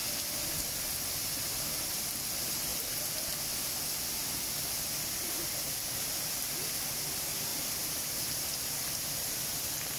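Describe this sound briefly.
Heavy rain pouring down steadily, an even rushing hiss of a downpour on pavement and trees.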